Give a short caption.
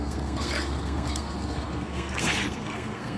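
Swimming-pool ambience.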